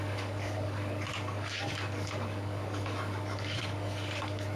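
Scissors snipping through puff pastry and the baking paper beneath it: a handful of short, irregular snips, the sharpest about one and a half seconds in. A steady low hum runs underneath.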